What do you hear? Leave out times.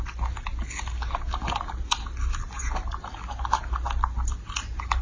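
Baby macaque biting and chewing fresh strawberries: a steady, unbroken run of small quick clicks and smacks, over a steady low hum.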